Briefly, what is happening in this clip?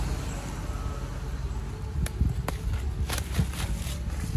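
A loud low rumble throughout.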